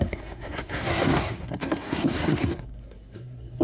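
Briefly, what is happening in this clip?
Cardboard and plastic packaging of a Pokémon card collection box being handled and opened: rustling and scraping with small clicks and taps.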